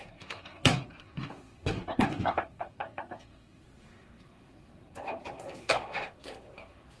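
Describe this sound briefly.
Knocking and rattling of a steel computer tower case being handled and stood upright while the thin metal I/O shield is pushed into its cut-out at the back. The sounds come in two bursts of uneven knocks, with a faint steady low hum underneath.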